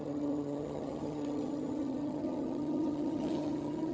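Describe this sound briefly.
Cabin sound of a 2014 NovaBus LFS hybrid bus under way: a steady whine from its Allison EP40 hybrid drive over the Cummins ISL9 diesel's rumble, the pitch slowly falling and rising again as the bus changes speed.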